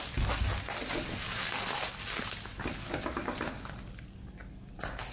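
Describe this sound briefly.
Plastic bubble wrap crinkling and rustling as hands handle and turn a wrapped package.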